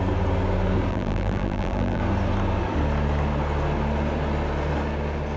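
Loud, steady diesel-style truck engine sound from RC construction trucks, holding a few steady pitches with small steps between them, fading out near the end.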